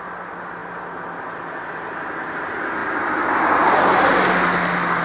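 A passenger car driving past close by: its tyre and engine noise swells to a peak about three and a half seconds in, then starts to fade as it moves away.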